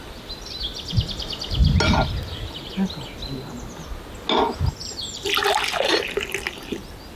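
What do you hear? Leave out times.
Sparse, quiet clinks and knocks of tableware.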